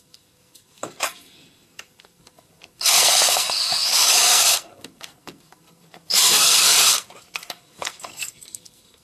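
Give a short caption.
Makita cordless impact driver running in two short bursts.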